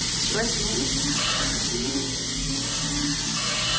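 Cubed London broil and sliced peppers and onions searing in a hot cast-iron skillet: a steady sizzling hiss.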